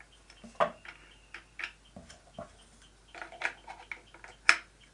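Scattered plastic clicks and taps from handling a Yongnuo YN300 III LED video light and fitting its small stand to the mount underneath, with the sharpest click near the end.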